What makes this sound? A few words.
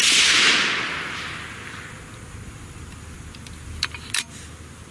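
rifle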